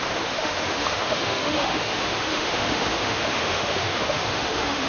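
Steady rush of flowing water from a forest stream.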